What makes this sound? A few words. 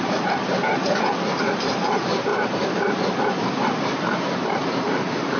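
dog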